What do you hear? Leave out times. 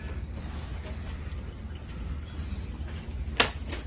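Handling of a newborn puppy wrapped in a towel: a few sharp clicks and one short high squeak over a low steady hum.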